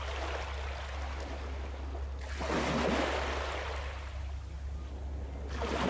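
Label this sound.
sea waves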